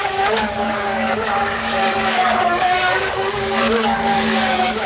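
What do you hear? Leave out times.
Feilun FT012 RC speedboat's brushless motor whining at speed.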